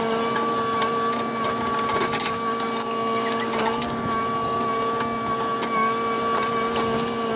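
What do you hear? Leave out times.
Kubota KX080 excavator running with a steady mechanical hum and whine, its bucket breaking and scraping concrete in the pool wall with many irregular knocks and cracks.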